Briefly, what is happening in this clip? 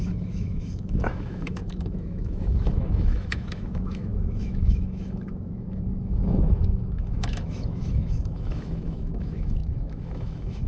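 Wind buffeting the microphone as a low, unsteady rumble, over water lapping against a plastic kayak hull, with scattered light clicks and knocks.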